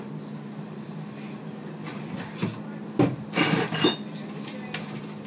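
Kitchen clatter: a handful of sharp clinks and knocks of dishware and utensils, bunched about three to three and a half seconds in, the first the loudest, over a steady low hum.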